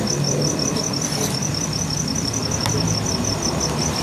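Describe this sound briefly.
Crickets trilling steadily at night, a continuous rapid pulsing high-pitched chirr over a faint low rumble.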